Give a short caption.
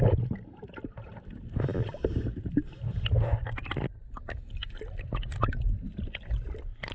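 Underwater sound of scuba breathing through a regulator.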